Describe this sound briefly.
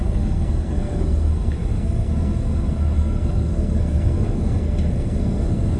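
Diesel locomotive heard from inside its cab while running: a steady, deep rumble of engine and rolling train, with a few brief clicks.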